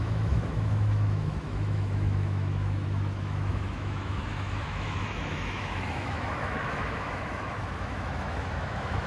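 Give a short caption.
Road traffic: several cars pass one after another over a steady low engine hum.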